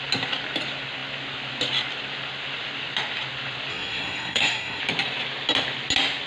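A metal spatula stirring chicken livers in a stainless steel pot of simmering adobo sauce, knocking and scraping against the pot, over the steady hiss of the bubbling sauce. The clinks come scattered, with a quick run of them about two-thirds of the way through.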